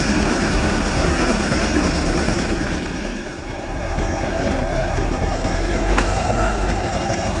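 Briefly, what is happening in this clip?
Crawler tractor's diesel engine running steadily.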